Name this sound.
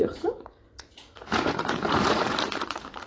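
plastic bag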